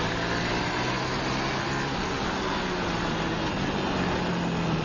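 Honda Pop 110i motorcycle's single-cylinder engine pulling steadily under way, its pitch slowly rising as the speed climbs, with wind rushing past. It runs smoothly without misfiring now that the faulty TPS sensor has been replaced.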